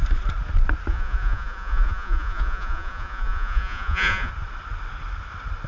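Wind rumbling on the microphone, with a sharp knock about half a second in and a brief rustle about four seconds in.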